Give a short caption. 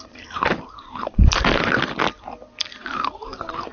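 Pieces of broken baked clay pot being bitten and chewed close to the microphone.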